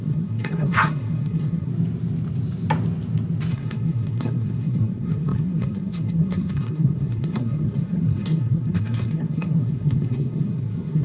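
Scattered faint, light clicks and taps over a steady low hum.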